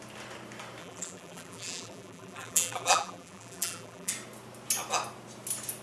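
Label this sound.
macaw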